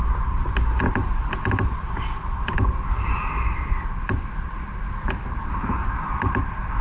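Motorcycle riding at a steady pace: a steady drone with low rumble underneath, and sharp clicks or knocks scattered irregularly through it.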